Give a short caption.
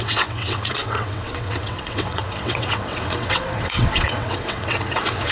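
A person eating chop suey with rice: a fork clicking and scraping on a plate and the crunchy chewing of pak choy, in many small irregular clicks.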